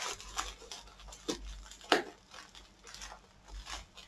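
Hands picking open small packaging: a few short, irregular crinkles and scratches of wrapping, the sharpest about two seconds in.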